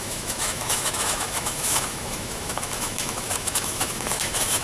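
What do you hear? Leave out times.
Folded printer paper rustling and crinkling faintly under the fingers as one end of the strip is slotted into the other.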